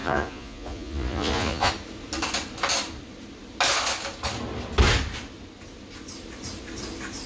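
Metal kitchenware being handled: a small metal measuring cup knocking against a stainless steel mixing bowl, silverware rattling in a cutlery drawer with a solid thump about four and a half seconds in, then a fork scraping and stirring in the steel bowl as water is worked into flour-and-butter pie crust dough.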